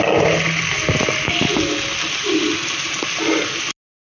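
Stainless steel pot of vegetable broth boiling on the stove, a steady bubbling hiss, with a few light knocks a second or so in; the sound cuts out abruptly near the end.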